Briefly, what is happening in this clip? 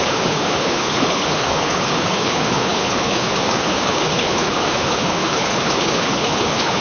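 Heavy rain falling steadily on a wet surface: an even, unbroken hiss with scattered drop splashes.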